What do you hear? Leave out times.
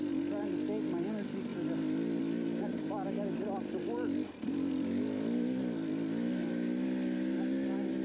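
Dirt bike engine running at low speed on a rough trail, its pitch rising and falling as the throttle is worked.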